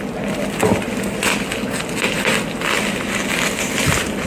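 Bubble wrap around a small box crinkling and crackling in a few faint, scattered clicks as hands grip it and scissors cut into it.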